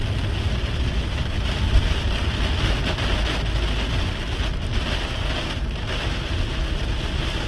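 Rain hitting a moving car's windshield and roof over steady tyre and road noise at highway speed, heard from inside the cabin. One brief tap about two seconds in.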